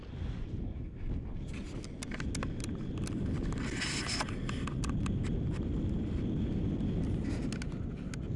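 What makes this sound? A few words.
wind noise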